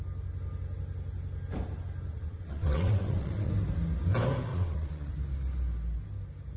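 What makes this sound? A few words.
car exhaust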